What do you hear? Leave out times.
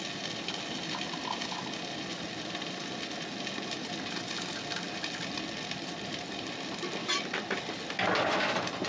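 A steady hiss, with scattered light metal clinks as an aluminium stovetop percolator is handled and put together.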